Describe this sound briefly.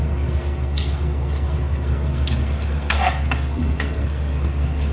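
Small irregular clicks and crunches of a young monkey chewing and biting slices of fruit, over a steady low hum.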